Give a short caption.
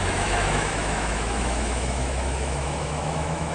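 Intercity bus's diesel engine pulling away past the camera.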